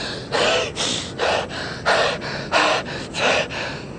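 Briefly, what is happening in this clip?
A man panting and gasping hard for breath in quick, rhythmic breaths, winded from running sprints.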